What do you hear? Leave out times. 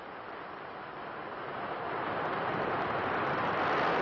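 Heavy surf breaking.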